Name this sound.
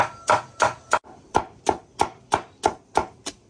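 knife chopping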